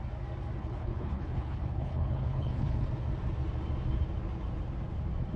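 A car engine running close by: a steady low rumble.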